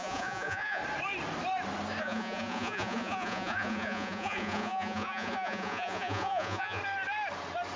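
Marching protesters shouting chants in short, high-pitched repeated calls. A large vehicle's engine runs under them at a steady low hum from about one and a half to five and a half seconds in.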